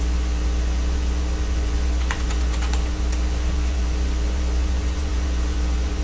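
A steady low electrical hum, with a short quick run of computer keyboard keystrokes about two and a half seconds in as a short search word is typed.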